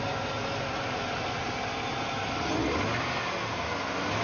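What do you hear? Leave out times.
2001 Chevrolet Silverado's Vortec V8 running just after starting, with a whine that slowly falls in pitch as the idle settles.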